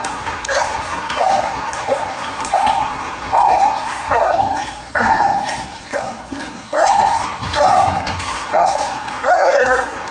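A litter of four-week-old American bully puppies whining and yipping while jostling at a shared food bowl: short pitched cries, one or two a second, many falling in pitch.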